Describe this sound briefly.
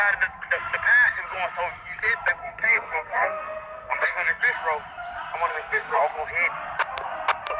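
A pack of beagles baying on a rabbit's trail.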